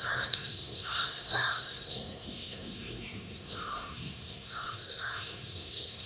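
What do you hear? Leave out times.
Crows cawing now and then, often in pairs, over a steady high hiss of outdoor background noise.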